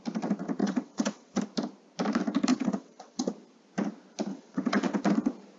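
Typing on a computer keyboard: irregular runs of quick key clicks that stop shortly before the end.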